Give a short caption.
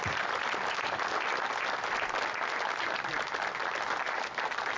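A crowd applauding outdoors, many hands clapping together in a steady, dense patter.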